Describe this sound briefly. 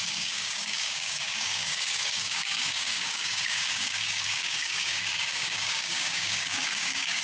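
Raw minced-beef seekh kababs deep-frying in hot oil, a steady dense sizzle and bubble as the raw mince gives off water into the oil.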